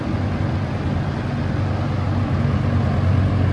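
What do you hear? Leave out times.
Old McMillan shaded-pole box-fan motor running a fan blade set at speed: a steady low hum under rushing air.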